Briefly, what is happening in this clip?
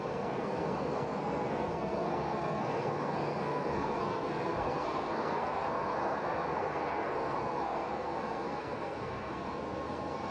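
Steady engine noise of an Airbus A330-223 airliner on final approach with its gear down, from its twin Pratt & Whitney PW4000-series turbofans.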